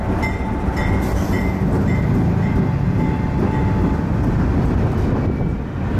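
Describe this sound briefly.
Diesel freight locomotive's air horn, a GE C40-8W's.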